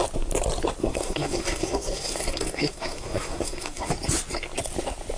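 Close-miked biting and chewing of a Burger King chicken sandwich: a bite into the bun just after the start, then steady open-mouthed chewing with many short wet clicks.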